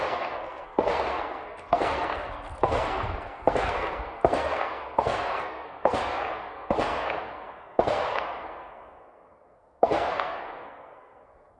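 Machine-gun salvos from a police shooting range, heard at a distance: about ten sharp reports roughly a second apart, each rolling away in a long echo. A last salvo comes after a two-second pause, and its echo fades out near the end.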